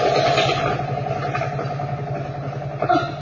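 A vehicle engine running steadily, a low hum with a fast, even pulse.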